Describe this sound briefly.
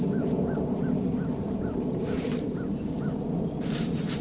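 A steady low rumble that slowly fades, with hens scratching and rustling in dry leaves.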